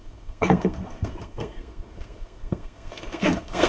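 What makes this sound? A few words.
person moving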